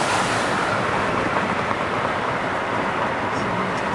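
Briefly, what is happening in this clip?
Car driving, heard from inside the cabin.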